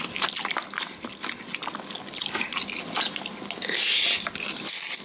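Close-up wet eating sounds of a person slurping and chewing saucy spaghetti: many small lip smacks and clicks, with a louder drawn-in slurp about three and a half seconds in. The sound drops out abruptly just before the end.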